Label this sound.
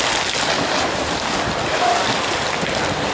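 waves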